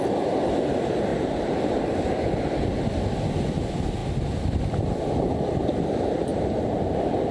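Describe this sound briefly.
Heavy surf washing up a beach, mixed with strong wind rumbling on the microphone: a loud, steady rush with no break.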